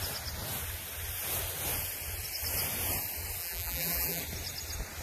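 Steady rushing hiss of a high-pressure spray gun jetting pesticide over a mung bean crop, fed by a tractor-driven pump, with wind buffeting the microphone.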